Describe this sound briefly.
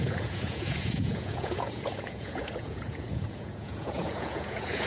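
Small sea waves lapping onto a pebble beach.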